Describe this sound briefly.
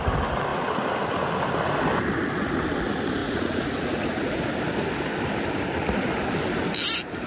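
Small creek running over shallow rocky riffles: a steady rush of water.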